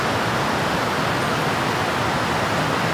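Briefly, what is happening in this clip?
Steady rushing of a river and its waterfall, an even, unbroken noise of flowing water.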